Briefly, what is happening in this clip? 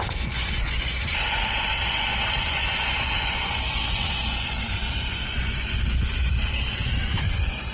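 Garden irrigation water spraying with a steady hiss that shifts in tone a couple of times.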